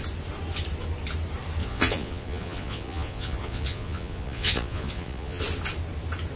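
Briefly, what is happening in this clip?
Eating sounds: scattered mouth smacks and small clicks of people chewing and eating with their fingers.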